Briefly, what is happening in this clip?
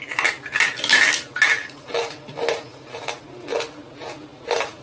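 Close-miked crunching and chewing of hard roasted clay lumps, sharp crackly crunches.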